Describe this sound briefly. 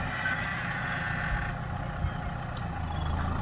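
Kubota M6040SU tractor's four-cylinder diesel engine running steadily under load while it pulls a disc harrow through dry soil.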